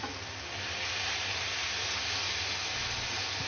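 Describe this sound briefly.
Onion-tomato masala frying in coconut oil in a pan, stirred with a wooden spatula.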